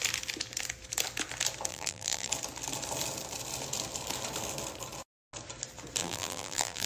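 Plastic bag of chocolate chips crinkling as it is handled, with many small crackles, broken by a brief silent dropout about two-thirds of the way through.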